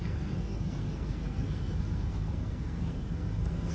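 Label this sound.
ambience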